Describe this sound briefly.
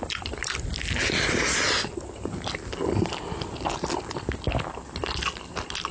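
A man eating rice and curry by hand: wet chewing and lip smacks in quick, uneven clicks, with his fingers squishing and mixing rice on a steel plate.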